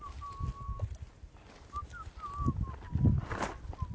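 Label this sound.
whistling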